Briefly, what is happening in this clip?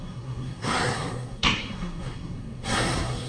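A man breathing hard.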